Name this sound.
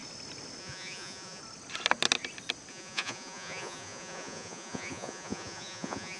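insects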